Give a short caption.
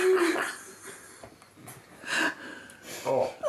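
People laughing.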